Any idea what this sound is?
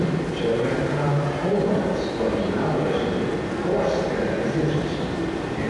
Soundscapes > Urban
Prague - Praha central station
Enregistrement gare de Prague / recording at Praha central station. Summer 2024
Announcement, Gare, Railway, Station, Train